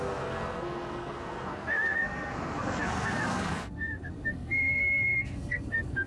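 A man whistling a tune in short, wavering phrases, starting about two seconds in. Under it, a steady rush of street traffic gives way near the middle to a car's low hum heard from inside the cabin.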